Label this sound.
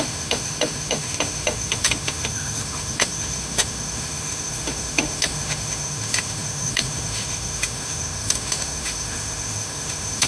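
tool knocks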